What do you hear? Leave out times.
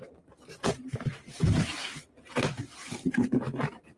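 Packing material in a cardboard shipping box rustling and crinkling as hands open the box and dig through it, with irregular knocks and taps.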